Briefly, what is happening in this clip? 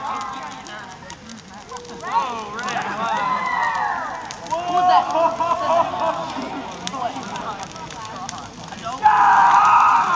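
A crowd of people calling out and hollering together, many voices overlapping with rising and falling pitch.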